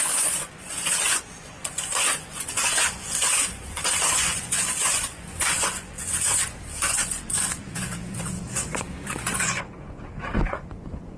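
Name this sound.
trowel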